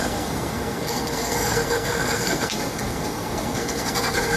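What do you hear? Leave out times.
Pencil compass scribing circles onto a zebrawood board.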